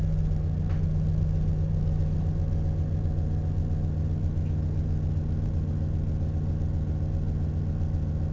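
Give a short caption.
Orion VII transit bus engine running with a steady low hum that holds an even pitch throughout, heard from inside the passenger cabin.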